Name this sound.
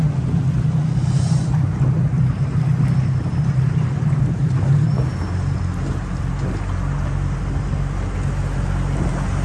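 boat motor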